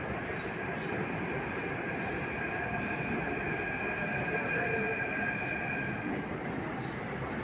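Jaipur Metro train pulling into an underground station: a steady rumble with a high, even squeal over it that stops about six seconds in.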